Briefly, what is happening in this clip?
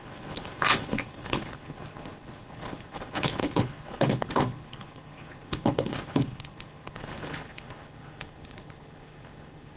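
Scattered clicks and knocks of RPK machine-gun parts and hand tools being handled and fitted together on a workbench during reassembly.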